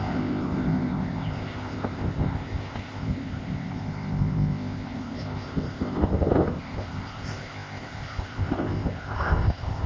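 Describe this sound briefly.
Jet engines of an Airbus A320neo at takeoff power as it climbs away.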